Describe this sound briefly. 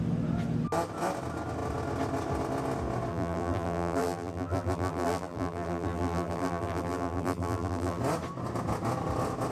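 A drift car's engine running steadily, with people talking around it.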